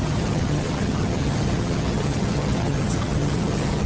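Steady background hiss with a faint low hum: the room tone of a lecture recording.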